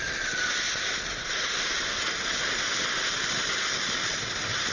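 Funke flower fountain, a ground fountain firework, spraying sparks with a steady hiss and crackling.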